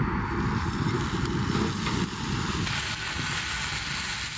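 Thin slices of oxtail beef sizzling on a hot griddle over a wood-burning stove: a steady frying hiss as the meat is laid down and sears.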